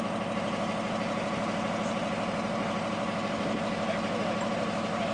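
Northwest 80D crane's engine running steadily with an even, rapid firing pulse.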